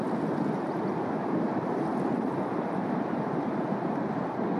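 Surf washing onto a sandy beach, a steady rushing noise.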